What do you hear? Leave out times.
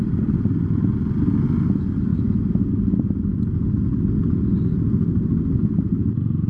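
Motorcycle engine running steadily as the bike is ridden along, heard from the bike itself, together with road noise.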